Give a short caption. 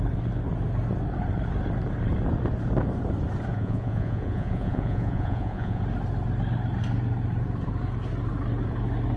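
Steady low drone of a docked passenger ferry's diesel engines running while passengers board.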